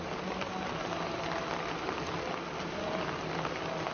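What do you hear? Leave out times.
Steady rain falling on lotus leaves: a dense, even hiss of drops with scattered sharper ticks.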